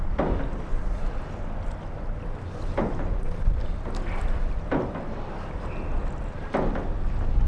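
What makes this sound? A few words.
metal clanging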